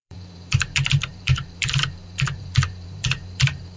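Typing on a computer keyboard: about a dozen separate, unevenly spaced keystrokes, the last one the loudest, over a low steady hum.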